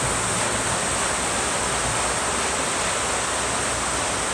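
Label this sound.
rushing water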